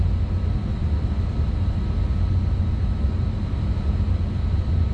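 Steady low rumble of running boiler and rooftop mechanical equipment, with a thin high whine held over it.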